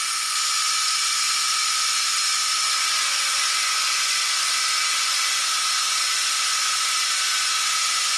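Vertical milling machine running steadily, not cutting: an even high hiss with a steady whine.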